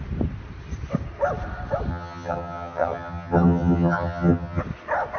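Blue heeler giving a run of short, high yips, about two a second, while it digs in sand, over bursts of low rumbling noise.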